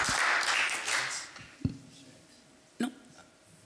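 Audience applause dying away over the first second and a half, then a short thump a little under two seconds in and a click about a second later.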